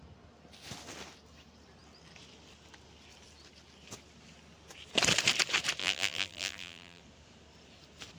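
A freshly caught singhara catfish thrashing against the sand: a rapid flurry of slaps that lasts about a second and a half, a little past halfway through, with a shorter rustle near the start.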